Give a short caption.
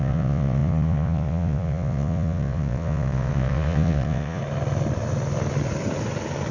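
Steady motor drone from the vehicles accompanying a passing bicycle race.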